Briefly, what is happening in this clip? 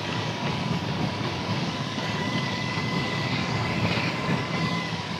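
Electric hub motors in inline skate wheels whining as the skates ride along.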